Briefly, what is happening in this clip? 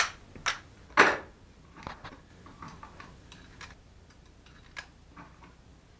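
Sharp metallic clicks and clacks of guns being handled and loaded.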